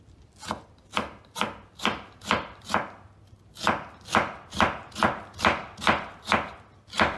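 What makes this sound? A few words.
kitchen knife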